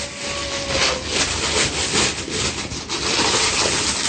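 Silver foil gift wrap crinkling and tearing as a present is unwrapped, in irregular rustles and crackles.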